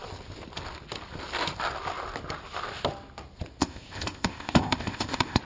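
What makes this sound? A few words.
paintball marker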